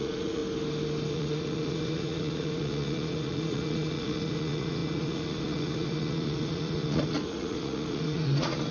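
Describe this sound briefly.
Kobelco crawler excavator's engine and hydraulics working hard with a steady whine, a lower hum cutting in and out as the machine hauls itself up onto a flatbed truck.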